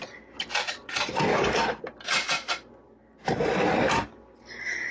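Wooden drawer of an antique writing desk being pushed shut: a series of sliding scrapes and knocks over the first couple of seconds, then one more scrape after a short pause.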